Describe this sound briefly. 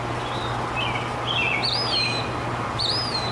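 Northern mockingbird singing.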